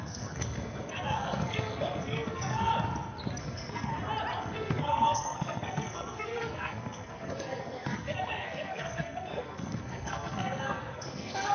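A basketball being dribbled and bounced on a wooden gym floor during a youth game, under continual background voices.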